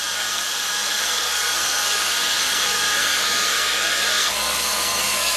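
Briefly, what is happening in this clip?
Handheld hair dryer running as hair is blown dry.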